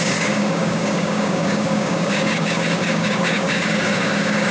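A steady low hum with faint, soft rustling through the middle, the sound of notes being searched.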